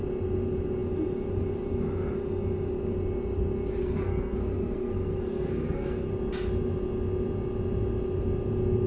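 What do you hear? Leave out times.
Cabin of a LiAZ-6274 electric bus: a steady low rumble under a constant mid-pitched hum.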